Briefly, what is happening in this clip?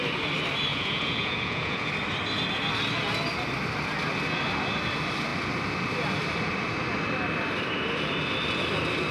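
Fire engine's motor running steadily under the chatter of an onlooking crowd, with a brief shrill high tone.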